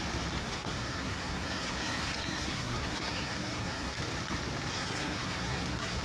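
Rain falling on lotus leaves: a steady hiss with scattered drop ticks.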